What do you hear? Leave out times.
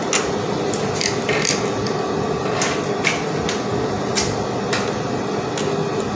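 Scattered light clicks and rustles of fabric and pins being handled and positioned under a sewing machine's presser foot, over a steady hum.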